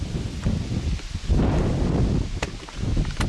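Wind buffeting the microphone with rumbling handling noise, and two sharp clicks near the end, under a second apart.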